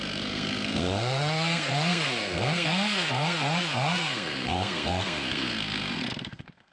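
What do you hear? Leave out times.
Stihl two-stroke chainsaw cutting into the base of a big redwood.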